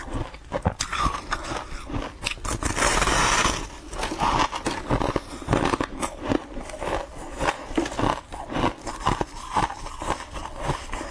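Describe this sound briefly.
Close-up crunching of frosty, snow-like ice being bitten and chewed, full of crisp cracks.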